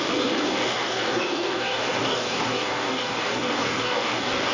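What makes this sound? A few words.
metal lathe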